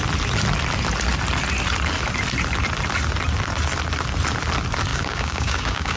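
Heavy rain falling: a steady hiss thick with sharp, close drop ticks, over a continuous low rumble.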